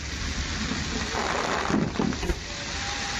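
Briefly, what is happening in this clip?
Aerial fireworks.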